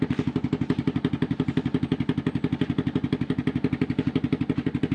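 Suzuki underbone motorcycle's engine idling loudly with an even, rapid pulse of about ten beats a second. The bike is noisy because its exhaust is holed.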